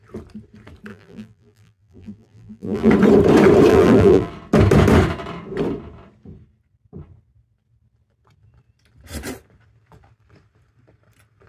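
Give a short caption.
Spatula stirring thick fuki miso, a paste of butterbur buds, walnuts and miso, in a nonstick frying pan: three loud bouts of scraping, squelching strokes.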